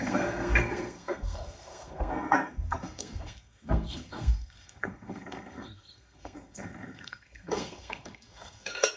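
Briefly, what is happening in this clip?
Tableware clinking at a meal: tea glasses and saucers set down and forks knocking and scraping on plates as cake is eaten, in irregular clinks.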